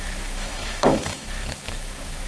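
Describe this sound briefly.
Stylus tapping on an interactive display's screen: a quick run of about six light taps while writing.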